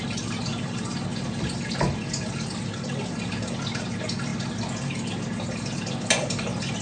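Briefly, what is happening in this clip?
Turtle aquarium filter running.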